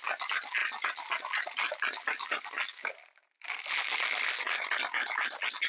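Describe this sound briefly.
Ice cubes rattling inside a cocktail shaker that is being shaken hard and fast.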